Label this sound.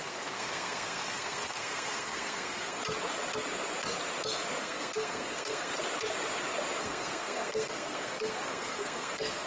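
hand saw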